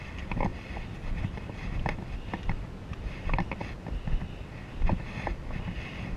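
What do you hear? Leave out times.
Irregular footsteps and knocks of a hiker walking down a dirt mountain trail, over a faint steady hiss.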